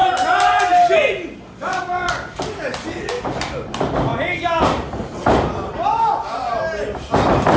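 Wrestlers' bodies thudding and slamming onto the ring canvas several times, with a heavy landing near the end, among loud shouts and yells.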